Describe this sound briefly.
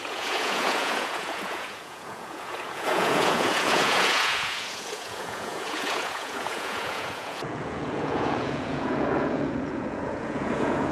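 Small waves breaking and washing up over a shingle beach, several swells one after another.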